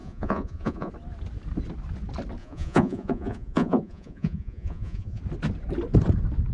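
Irregular knocks and clatter of fishing gear being handled in a small boat, over a steady low rumble, as a landed fish is unhooked and the lure readied for another cast.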